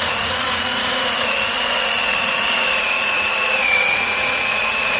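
Power drill driving a long speed (spade) bit, boring a hole up into the end grain of a dry Arbutus log. Steady motor whine that dips slightly in pitch about two-thirds through.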